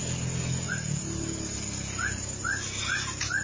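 A bird calling faintly in short rising chirps: one about half a second in, then a quick run of five at about two or three a second from just past the middle, with a single sharp click near the end.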